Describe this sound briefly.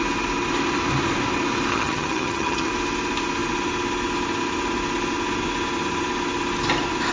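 Stankoimport 3E711B surface grinder running: a steady machine hum with a few steady tones, and a few faint clicks.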